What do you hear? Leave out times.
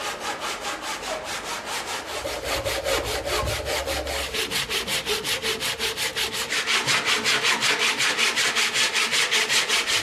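Hand saw cutting through the carved wooden head of a statue in rapid, even back-and-forth strokes.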